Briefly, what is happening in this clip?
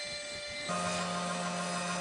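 CNC router's HITECO spindle running at high speed with its bit cutting through plywood: a steady whine over the hiss of the cut.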